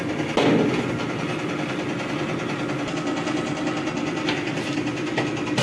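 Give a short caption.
Whirlpool washing machine motor humming steadily while powered but not turning: the washer neither agitates nor spins, even with a new capacitor fitted.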